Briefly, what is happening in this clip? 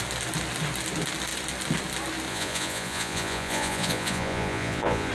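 Fried rice with longganisa sizzling in a nonstick pan while a spatula stirs and scrapes through it.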